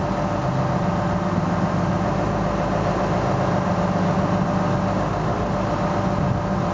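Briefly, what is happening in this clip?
Liebherr LRB125 piling rig's diesel engine running steadily while its hydraulics raise the mast from inclined to vertical.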